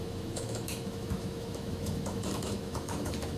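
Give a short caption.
Computer keyboard being typed on: faint, irregular key clicks in short runs, over a faint steady hum.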